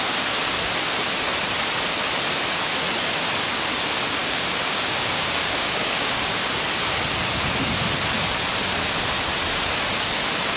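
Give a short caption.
Steady rushing of a rocky forest river, an even hiss with no breaks.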